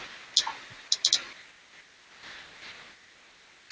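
A few short, sharp clicks at a computer against faint room tone: one click, then a quick run of three, then a single louder click near the end.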